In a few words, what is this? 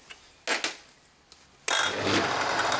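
lathe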